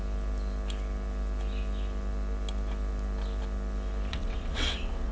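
Steady electrical hum from the recording setup, with a few faint clicks of a computer mouse scattered through it and a short soft hiss about four and a half seconds in.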